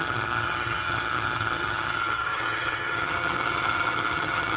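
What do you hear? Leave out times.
Paramotor engine and propeller running steadily in flight.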